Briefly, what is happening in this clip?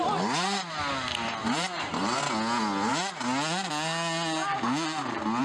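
Small youth motocross bike engine revving hard, its pitch climbing and falling over and over.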